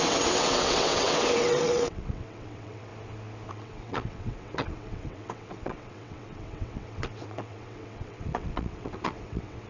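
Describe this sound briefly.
Portable table saw running with a steady whine while its blade cuts a pine block pushed along a sled.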